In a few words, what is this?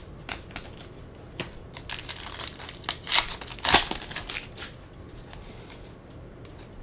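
foil wrapper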